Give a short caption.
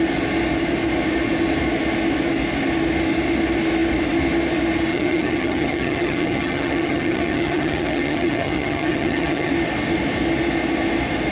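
Dog grooming blow dryer blowing steadily: a constant rush of air with a low hum and a thin high whine from its motor.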